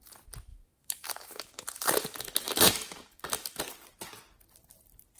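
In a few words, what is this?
plastic bag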